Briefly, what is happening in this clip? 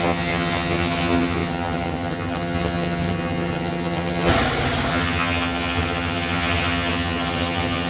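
Engine-driven mobile circular saw ripping weru-wood boards lengthwise. The engine runs steadily under the hiss of the blade cutting through the wood.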